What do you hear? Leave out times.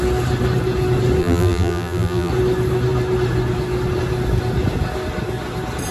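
Volk's Electric Railway car heard from on board as it runs along the track.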